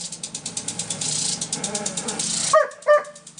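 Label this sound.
dog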